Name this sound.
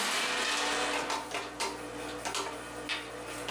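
weigh filler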